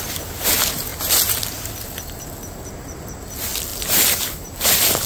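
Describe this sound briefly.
Footsteps through tall dry grass and weeds at a steady walking pace.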